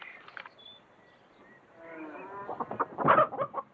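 Chickens clucking and cackling, getting louder about two seconds in, with the loudest calls just after three seconds.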